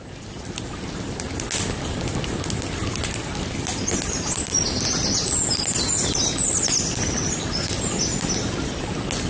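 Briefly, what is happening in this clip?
Wood campfire crackling, with many sharp, irregular snaps over a soft steady hiss.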